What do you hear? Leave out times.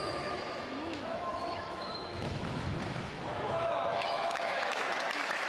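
Indoor football in a sports hall: players' shouted calls and the ball thudding on the hall floor.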